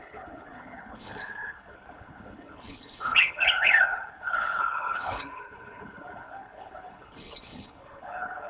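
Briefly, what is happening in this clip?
Caged white-eyes (chim khuyên) calling and singing: about ten sharp, very high notes, each sliding quickly downward, scattered through the stretch over a softer, lower warbling chatter.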